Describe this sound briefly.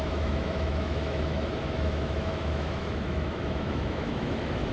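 Inclined moving walkway (travelator) running, heard from on board: a steady mechanical rumble.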